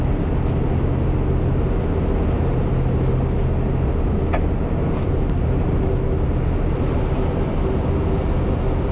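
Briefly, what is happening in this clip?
MAN 4x4 truck's diesel engine running steadily as the truck drives along the road, a loud continuous low drone.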